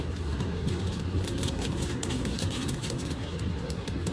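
Amtrak Silver Meteor passenger coach rolling along the track, heard from inside the car: a steady low rumble with many light, irregular clicks and rattles.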